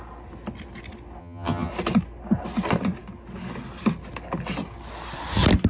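Scattered small clicks and knocks of charging cables and their plastic plugs being handled. A louder knock about five and a half seconds in, as the camera is jostled.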